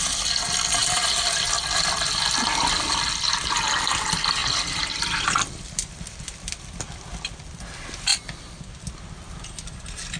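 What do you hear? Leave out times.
Water poured into a metal kettle on a woodstove.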